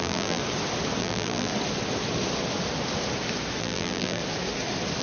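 Steady rushing noise of heavy rain mixed with a flood-swollen river running fast around a bridge pier.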